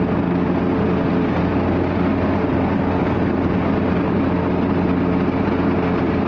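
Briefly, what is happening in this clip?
Lawn mower engine running steadily at one speed while mowing, a constant drone that holds the same pitch throughout.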